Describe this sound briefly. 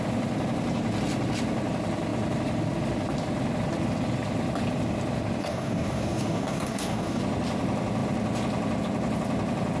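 A steady low machine hum, with scattered sharp clicks.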